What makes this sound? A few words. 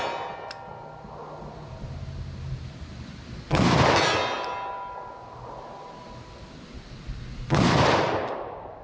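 revolver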